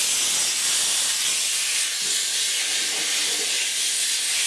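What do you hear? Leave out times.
Compressed air hissing steadily out of a CobraView forward skipper ball on a duct-cleaning camera line, blasting debris down the vent run into the main trunk duct.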